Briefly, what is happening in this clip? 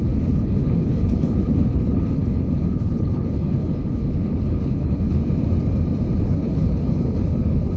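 Jet airliner engines at takeoff power, heard inside the cabin over the wing during the takeoff roll and climb-out.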